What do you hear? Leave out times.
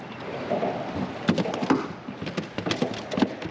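Irregular knocks and thumps in a small fishing boat while a freshly landed jack crevalle is handled and flops about.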